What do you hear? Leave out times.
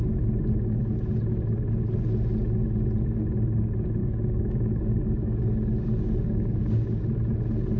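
A fishing boat's engine running at a steady pitch, a constant low hum, with faint brief swishes over it.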